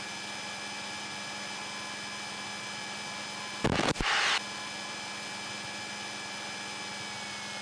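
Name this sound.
aircraft engine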